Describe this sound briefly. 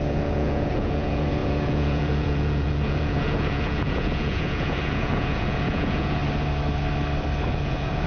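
A boat's outboard motor running at a steady speed: an even engine drone that holds the same pitch throughout.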